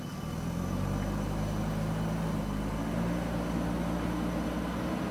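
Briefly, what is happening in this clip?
JCB 3CX backhoe loader's diesel engine revving up and easing off as the machine drives and works its front loader bucket.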